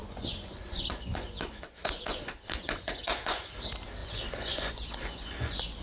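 A farrier's hammer tapping on a steel horseshoe at a horse's hoof: a run of about a dozen sharp metallic taps, quickest and loudest in the middle, about three a second.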